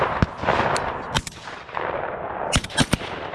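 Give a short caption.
Shotguns firing at driven pheasants.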